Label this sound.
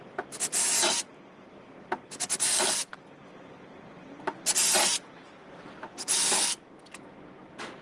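drill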